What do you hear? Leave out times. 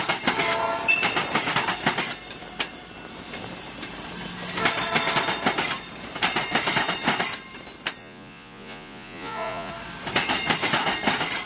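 South Shore Line electric commuter train passing over a street grade crossing.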